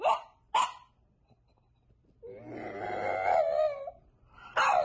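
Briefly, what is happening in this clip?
French bulldog puppy vocalizing at a window: four short yips in quick succession, each dropping in pitch.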